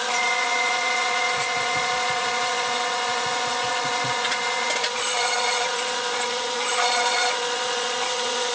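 Small CNC mill's spindle whining steadily while its diamond-cut router bit cuts through a 4 mm carbon fiber plate, a steady high whine over a gritty cutting hiss. The sound cuts off suddenly near the end.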